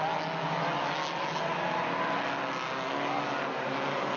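A field of four-cylinder compact stock cars racing, several engines running at once and heard together as a steady mix of overlapping engine notes.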